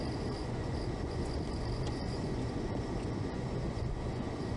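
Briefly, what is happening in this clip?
A car driving, heard from inside the cabin through a dashcam's built-in microphone.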